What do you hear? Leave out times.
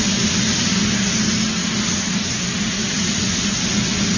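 Compressed-air paint spray gun hissing steadily as it atomises paint, over a steady low hum.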